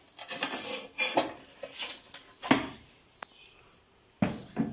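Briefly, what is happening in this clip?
Manual rail tile cutter at work on a glazed tile.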